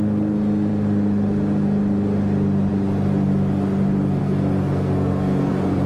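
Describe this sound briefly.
Cessna 421's twin geared, turbocharged Continental flat-six engines and propellers running at climb power, heard inside the cabin as a loud, steady drone.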